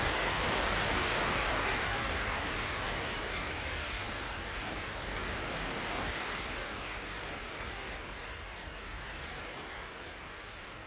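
A steady rushing noise with no distinct tones, fading out gradually through the second half.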